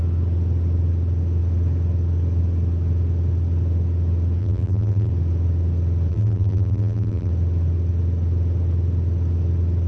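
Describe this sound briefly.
Steady drone of a Mooney single-engine piston airplane at cruise power, heard inside the cabin: engine and propeller noise with a strong, deep, unbroken hum.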